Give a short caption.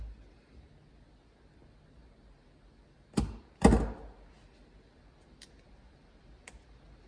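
Thumps and knocks on a wooden workbench as a heavy wiring cable and tools are handled.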